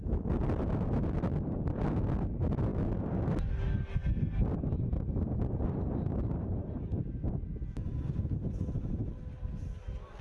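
Wind blowing across the microphone outdoors: a loud low rumble with frequent crackles.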